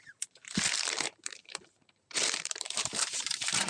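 Clear plastic craft packaging crinkling as it is handled. A short rustle comes about a second in, then a longer spell of crinkling with small clicks from just past halfway.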